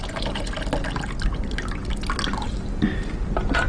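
Water dripping and splashing into a steel basin in irregular patters as wet handfuls of chopped bamboo shoot are squeezed out while being rinsed in fresh water.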